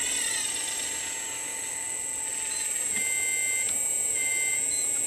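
Kabolite K970 RC excavator's electric hydraulic pump whining quietly as the arm and bucket work. The whine rises and falls in pitch near the start, then holds steady in short stretches in the second half as the valves open and close.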